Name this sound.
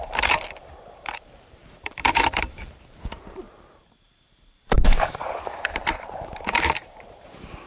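rifle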